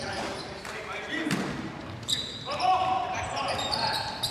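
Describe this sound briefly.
Live basketball game in a gym: a basketball bouncing on a hardwood floor, sneakers squeaking and players shouting to each other, all echoing in the large hall.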